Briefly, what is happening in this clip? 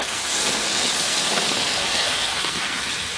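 A plastic sled sliding down a snow-covered road, a scraping hiss that swells as it comes close and fades as it goes past.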